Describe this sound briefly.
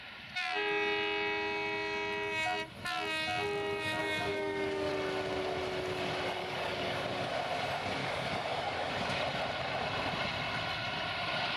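CFR class 060-DA (LDE2100) Sulzer diesel-electric locomotive hauling a passenger train, its engine growing louder as it approaches.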